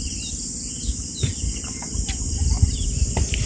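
Steady, high-pitched chorus of insects such as crickets, over a patchy low rumble.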